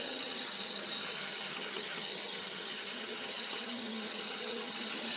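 Cheap Lidl handheld heat gun blowing hot air over wet acrylic paint: a steady hiss of air with a faint motor hum that cuts off suddenly near the end. The heat is popping cells in the fresh pour.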